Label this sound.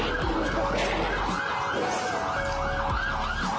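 siren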